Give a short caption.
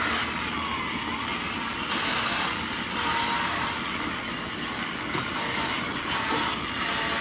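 Milking-parlour machinery running steadily: a continuous mechanical rumble and hiss from the milking equipment.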